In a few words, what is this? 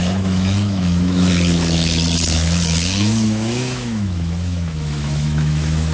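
car engine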